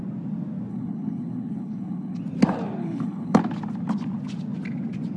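Tennis ball struck hard by rackets twice, a serve about two and a half seconds in and the return about a second later, each a sharp crack. Lighter ticks and clicks of play follow over a steady low hum of crowd and court ambience.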